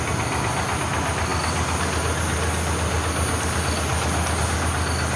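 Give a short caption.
Outdoor ambience.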